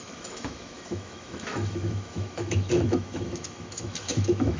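A bolt, washer and nut being fitted by hand through a wooden board against a plywood boat transom: a run of irregular small clicks and rattling knocks that starts about two seconds in.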